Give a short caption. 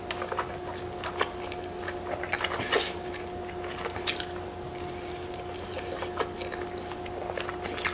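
A person chewing and slurping forkfuls of fettuccine alfredo, with many short wet mouth smacks, over a steady hum.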